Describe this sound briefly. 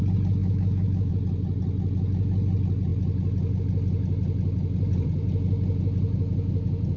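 2007 Chevy Avalanche 1500's Vortec V8 engine idling steadily.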